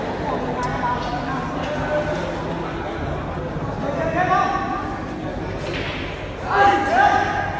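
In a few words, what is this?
volleyball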